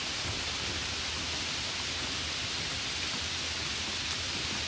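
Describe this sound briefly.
Steady hiss of falling rain, even throughout, with a faint low hum underneath.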